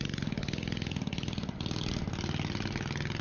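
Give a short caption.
Small single-cylinder mini bike engines revving hard under full throttle as the bikes pull away in a drag race. The engine sound is loud with a rapid, even firing beat and eases briefly a couple of times.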